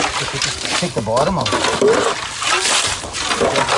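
People talking in low, short bits, with a brief rush of noise about three seconds in.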